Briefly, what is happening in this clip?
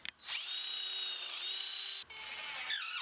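Cordless drill running under load into the wooden studs of a wall frame.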